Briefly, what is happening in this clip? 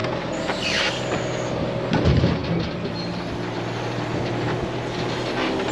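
A large engine idling steadily.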